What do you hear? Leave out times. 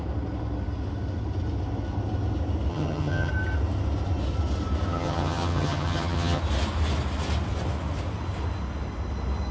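DC Streetcar tram approaching and passing close by: a low rumble of motors and wheels that grows louder as it nears.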